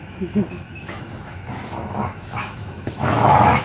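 An Australian Shepherd puppy and a Black Mouth Cur play-fighting: short grunts and growls over scuffling. The loudest, rough growl comes about three and a half seconds in.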